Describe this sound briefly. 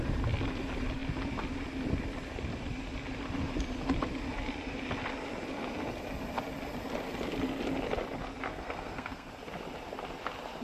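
A 2018 Rocky Mountain Altitude C50 mountain bike being ridden along a dirt and gravel woodland trail: tyres rolling over dirt and stones.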